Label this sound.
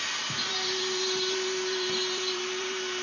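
rotary tool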